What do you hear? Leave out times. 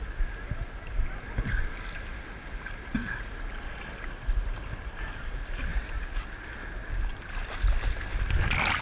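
Sea water sloshing and surf washing around an action camera held at water level, with several sudden loud splashes.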